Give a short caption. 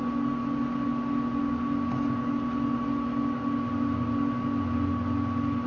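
Steady electrical hum with a constant higher whine over a faint hiss, unchanging throughout.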